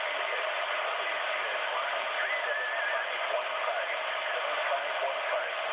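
CB radio receiving single sideband (USB) on 27.555 MHz: steady loud hiss and static with faint, garbled voices of distant stations under it. A brief wavering whistle comes about two and a half seconds in, and a short steady tone near the end.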